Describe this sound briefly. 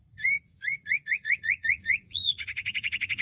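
Common iora calling.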